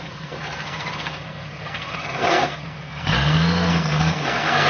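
Toyota Land Cruiser hardtop's engine working under load as it climbs a muddy bank, revving up hard about three seconds in and easing off after a second, with a short burst of noise just before the rev.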